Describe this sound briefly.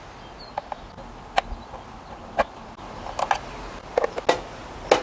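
Scattered sharp plastic clicks and taps from handling the hull and servo of a small plastic RC boat during reassembly.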